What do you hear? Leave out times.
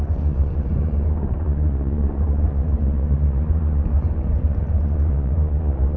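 Low, steady rumble of a passing container ship.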